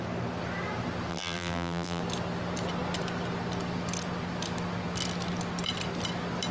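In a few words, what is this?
tongs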